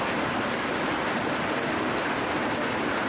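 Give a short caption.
Heavy typhoon rain pouring steadily onto a flooded rice paddy and its standing water.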